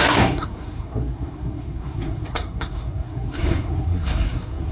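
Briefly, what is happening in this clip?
Power-tool work on metal, a hissing grind that cuts in and out abruptly in short stretches.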